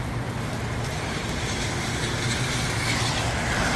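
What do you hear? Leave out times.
Steady rain falling with wind blowing through the trees.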